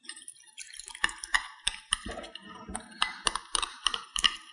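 Metal spoon stirring a wet flour-and-water batter in a glass bowl, clicking against the glass about three times a second with soft wet squelching.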